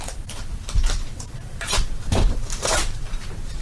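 Foil wrapper of a Topps baseball card pack crinkling and tearing open by hand, in a series of short crackly rustles, loudest about two and a half and three seconds in.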